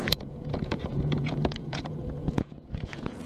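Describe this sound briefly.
Boeing 737-800 cabin noise while taxiing: the CFM56 engines' steady hum with a low drone.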